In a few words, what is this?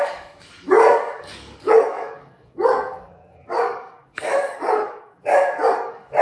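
dog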